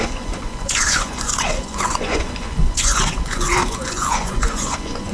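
Close-up chewing of powdery ice, crunching between the teeth in a run of gritty crunches every half second or so.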